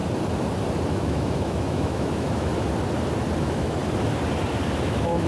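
Wind buffeting a phone's microphone outdoors: a steady, fluttering low rumble with no speech.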